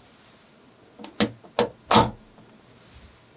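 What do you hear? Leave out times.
Small magnetic balls clicking as a fingertip presses the domes of a magnet-ball pop-it toy in, one after another.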